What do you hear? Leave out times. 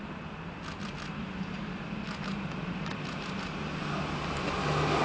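Regional passenger train approaching and passing along the station platform.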